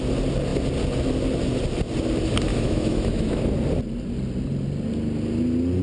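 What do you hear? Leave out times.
Sea-Doo GTX iS personal watercraft running at speed, its engine note rising and falling with the throttle over the rush of water and wind.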